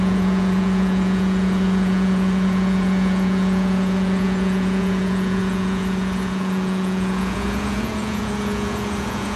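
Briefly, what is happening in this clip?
New Holland Clayson 1545 combine harvester with an Alkan straw-chopper attachment running while parked, its engine and threshing machinery giving a loud, steady hum.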